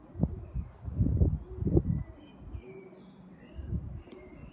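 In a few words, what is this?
bird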